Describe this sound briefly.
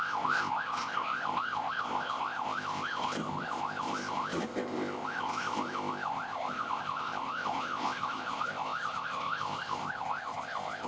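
Several vehicle sirens sounding at once, slow rising-and-falling wails overlapping.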